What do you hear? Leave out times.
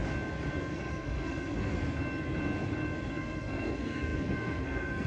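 Freight train of autorack cars rolling past, its steel wheels rumbling and clattering on the rails.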